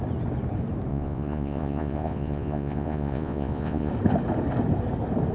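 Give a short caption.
Steady rush of river water running over rocks, with a few short splashes from a dog swimming and wading through it.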